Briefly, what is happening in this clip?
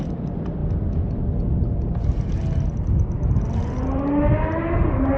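A siren wailing, its pitch rising and falling slowly in two long sweeps, over a steady low rumble of wind on the microphone.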